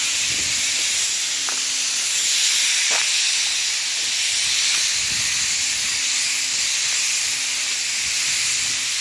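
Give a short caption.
The rumbling tail of an explosion dies away.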